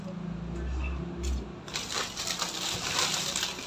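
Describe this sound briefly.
Clear plastic packaging crinkling and rustling as it is handled.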